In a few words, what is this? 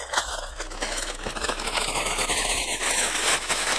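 plastic packaging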